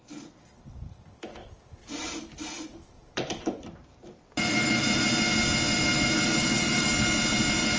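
Light knocks and rubs as a small aluminum part is set into a metal lathe's chuck jaws by hand. About four seconds in, the lathe starts running steadily with a whine of several steady tones, while a carbide insert tool faces the spinning 6061 aluminum part.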